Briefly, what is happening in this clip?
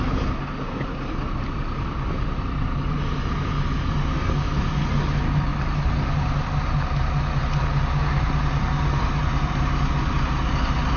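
A bus engine running steadily, a low hum that grows gradually louder.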